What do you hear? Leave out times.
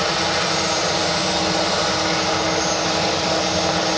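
Eurocopter EC145 helicopter's twin turboshaft engines running on the ground: a steady, loud turbine whine and rush.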